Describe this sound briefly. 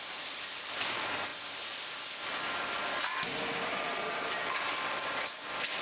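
Shop-floor noise of a forge working with a 16 kJ CNC hydraulic die forging hammer: a steady loud hiss and din with a few sharp knocks of the hammer.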